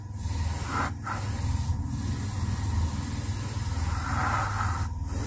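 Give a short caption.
Airbrush spraying paint onto a plastic model.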